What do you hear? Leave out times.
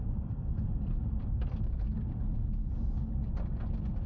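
Toyota GR Yaris heard from inside the cabin while driving at a steady speed: an even low rumble of engine and tyres on the road, with faint scattered ticks.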